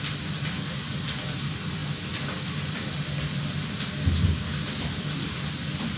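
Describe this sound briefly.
Onion and garlic sautéing in cooking oil in a frying pan, a steady sizzle. A few short sharp clicks stand out over it.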